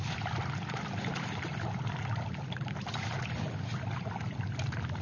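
Water trickling and lapping in a tarp-lined fish pond, with scattered small splashes from fish feeding at the surface.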